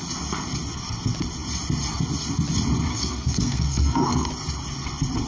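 A whiteboard eraser wiped in quick strokes across a whiteboard: a faint, irregular run of rubbing scrapes and soft knocks.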